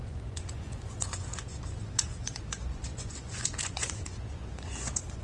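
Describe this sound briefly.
Foil wrapper of a Pokémon TCG Battle Styles booster pack crinkling and ticking as it is cut and pulled open by hand. The sound comes as faint scattered clicks in small clusters.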